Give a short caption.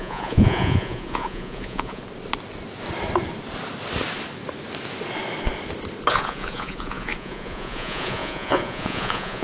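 Thick sour cream poured from a plastic cup into a ceramic bowl, with scattered short clicks of a metal spoon against the bowl.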